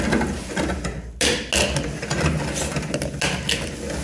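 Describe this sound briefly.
Hand-cranked metal meat grinder turning, its auger grinding colored eggs through the plate, with a steady mechanical churn, clicking and several louder knocks.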